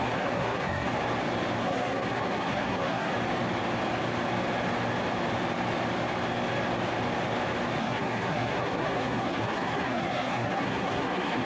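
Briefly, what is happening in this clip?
Industrial compressor running steadily: an even hum with several held tones under a broad rushing noise.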